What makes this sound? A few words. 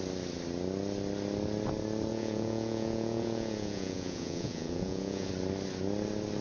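wind turbine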